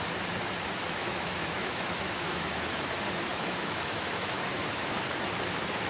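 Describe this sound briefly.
Steady rain sound.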